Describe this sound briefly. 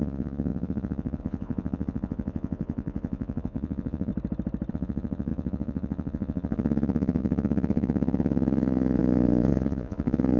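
Honda XR650R supermoto's single-cylinder four-stroke engine under way.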